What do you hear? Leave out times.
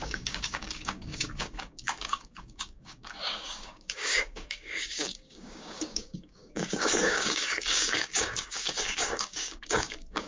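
Close-miked chewing and crunching of spicy braised seafood and bean sprouts: a steady run of wet mouth clicks and crunches.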